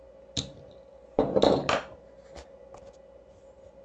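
Empty glass beer bottle set down on a tabletop: a sharp clink about half a second in, then a louder clatter of glass a second later, and a couple of light taps.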